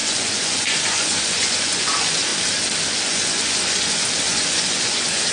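Chicken pieces and masala frying in a cooking pot, a steady sizzle, with one sharp click about a second in.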